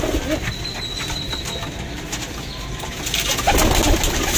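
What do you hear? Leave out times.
Sialkoti pigeons cooing.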